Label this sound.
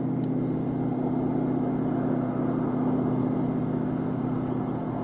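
engine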